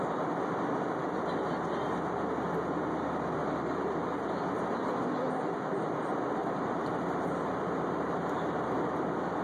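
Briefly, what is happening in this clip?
Steady cabin noise of an airliner in flight: the even rush of the engines and airflow heard from inside the passenger cabin.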